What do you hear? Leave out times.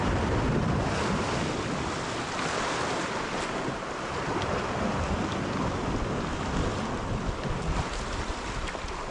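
Sea waves washing against a rocky shore, with wind buffeting the microphone.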